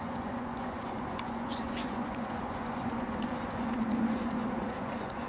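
Hoofbeats of a Missouri Fox Trotter gelding moving on soft arena dirt, with scattered faint clicks, over a steady low hum.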